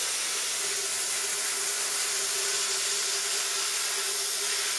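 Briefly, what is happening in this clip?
A PT-31/LG-40 plasma cutter torch cutting sheet steel: the arc and air jet make a loud, steady hiss with a faint steady hum underneath. With a new ceramic swirl ring fitted, the torch is cutting cleanly.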